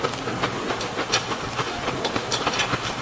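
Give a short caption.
Close-miked crunching of ice being chewed: a dense run of crackles and crunches, with a few sharper cracks now and then.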